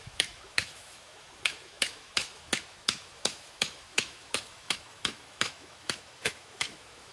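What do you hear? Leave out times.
A tool striking something hard over and over.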